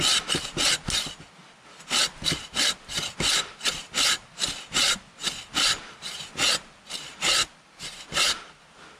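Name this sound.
hand saw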